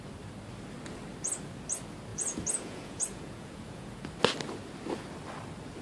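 Five short, high-pitched chirps in quick succession, then a sharp knock about four and a half seconds in.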